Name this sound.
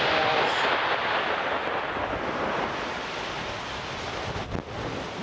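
fireworks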